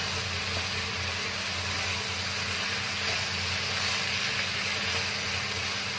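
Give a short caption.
Shredded vegetable filling of carrot, jicama and onion sizzling in a wok as it is stir-fried with a wooden spatula, being cooked down until its water is driven off. A steady low hum runs underneath.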